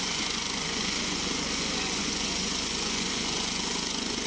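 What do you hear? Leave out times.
Airbus helicopter running on the ground with its rotor turning, ready for takeoff: a steady turbine whine over continuous rotor noise.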